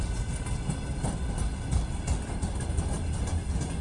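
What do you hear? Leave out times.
Open-top freight wagons of a long freight train rolling past at speed: a steady heavy rumble with irregular clicks of the wheels over rail joints and several thin, steady high ringing tones from the wheels and rails.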